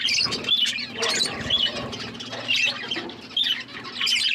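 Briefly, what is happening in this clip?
Flock of budgerigars chattering continuously with quick chirps and squawks while feeding, over a scatter of sharp clicks from beaks pecking at soft food in a metal dish.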